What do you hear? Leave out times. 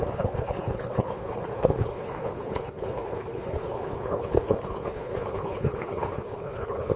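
Water running in an aquarium tank.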